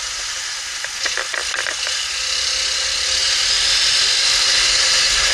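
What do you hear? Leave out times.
Motorcycle ride heard through a handlebar-mounted camera's housing.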